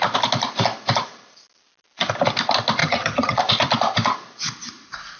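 Computer keyboard typing: two quick runs of keystrokes about a second apart, then a few last taps near the end.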